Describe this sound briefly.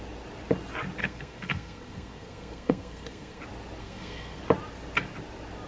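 Chef's knife slicing through a block of cheddar cheese and knocking on a plastic cutting board.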